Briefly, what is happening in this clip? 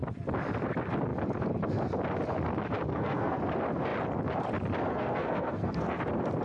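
Wind rushing over an action camera's microphone on a fast-moving mountain bike, with the clatter of tyres over dirt and loose stones and the bike rattling.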